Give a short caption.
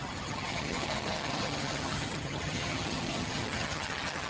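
Sea waves breaking and washing up on the beach.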